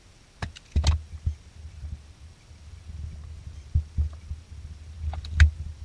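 Hands working on an ATV's wiring harness: a few sharp clicks and small knocks of wires and plastic connectors being handled, a cluster about a second in and a louder one about five and a half seconds in, over a low uneven rumble.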